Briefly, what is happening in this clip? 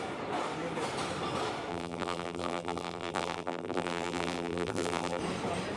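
Pakistan Railways passenger train rolling slowly along a station platform: a steady rumble with the wheels clattering over the rail joints.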